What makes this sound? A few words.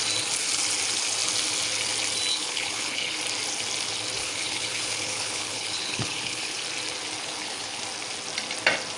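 frying pan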